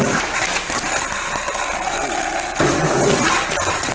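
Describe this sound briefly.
Skateboard clacks and impacts on concrete over noisy camcorder sound.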